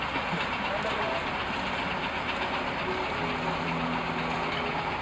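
Fire truck engine idling steadily.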